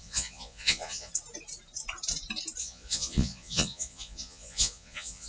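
Chopsticks clicking and tapping against a plate as food is picked up: irregular light clicks, with a couple of duller knocks about three seconds in.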